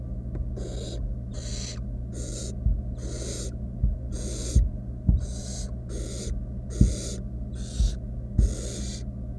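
Barn owl nestlings giving their rasping, hissing 'snoring' begging call over and over, about three hisses every two seconds. Several soft low thumps come in from about two and a half seconds in, and a steady low hum runs underneath.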